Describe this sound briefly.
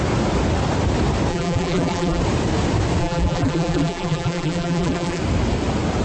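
River water rushing steadily through the open floodgates of a dam: a continuous roar of whitewater.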